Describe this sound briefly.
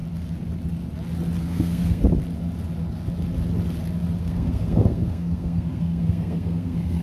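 An engine running steadily with a low drone.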